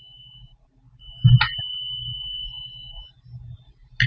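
A sharp click or knock about one and a half seconds in, with a steady high-pitched tone that starts just before it and lasts about two seconds.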